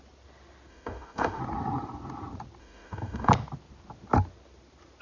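Handling noise around a small desk fan: a scraping rustle, then a sharp knock about three and a half seconds in and two lighter knocks after it.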